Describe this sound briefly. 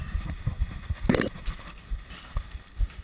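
Riding noise of a rigid 29er mountain bike: a steady low rumble of tyres on a gravel road with the bike rattling over bumps and some wind on the microphone.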